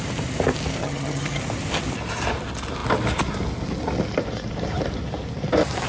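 Toyota Prado four-wheel drive crawling slowly over a loose rocky track: a low, steady engine rumble, with the tyres crunching and knocking on stones and wind buffeting the microphone.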